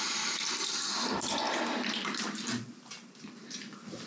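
Water running from a tap into a bathroom sink, with light splashing, stopping about three seconds in.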